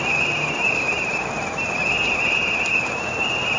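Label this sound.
whistle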